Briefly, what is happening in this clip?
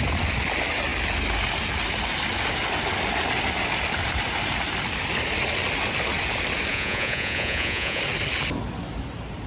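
Steady outdoor street noise.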